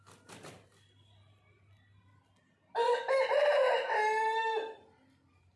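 Aseel rooster flapping its wings a few quick times, then crowing once: a single crow of about two seconds starting about three seconds in, holding a steady pitch and cutting off sharply.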